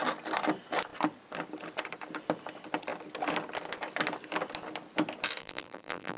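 Bathroom doorknob's privacy lock being worked from outside with a thin tool, metal clicking and rattling in quick, irregular clicks as the knob is jiggled.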